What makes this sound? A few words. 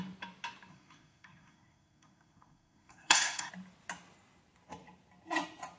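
C-clamp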